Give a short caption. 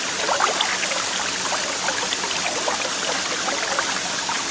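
Water in a goldfish aquarium trickling and bubbling: a steady low hiss with many small pops and blips scattered through it.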